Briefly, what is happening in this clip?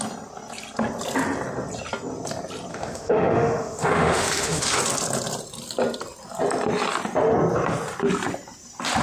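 Silver-cleaning dip liquid poured from a glass jar over a silver ornament, running off and splashing into a tub below in irregular splashes and drips.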